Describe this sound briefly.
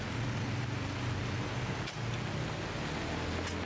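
Heavy rain falling steadily, with a low rumble underneath and a few brief light clicks.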